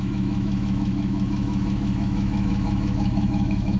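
1966 GMC one-ton truck's engine idling steadily, a constant low hum.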